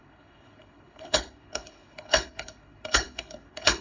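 Small hand tool knocking and clicking against a knife handle's brass pins: about six sharp, unevenly spaced strikes beginning about a second in, the first the loudest.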